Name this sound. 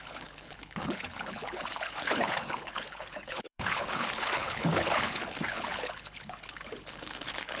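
fish splashing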